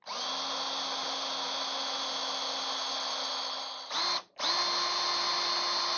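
Power drill boring into the head of a trigger-guard rivet on a shotgun receiver, running at a steady whine. It stops and restarts briefly near the start and twice about three and a half seconds in.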